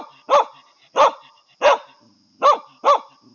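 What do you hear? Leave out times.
A Vietnamese native hunting dog barking sharply at a snake it has found. There are about nine barks at an uneven pace, several coming in quick pairs.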